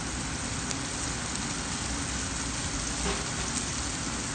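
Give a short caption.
Steady frying sizzle of a NY strip steak searing in hot canola oil in a skillet.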